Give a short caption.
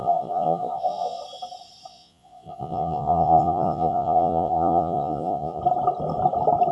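Scuba diver breathing through a regulator underwater, in a slow regular cycle.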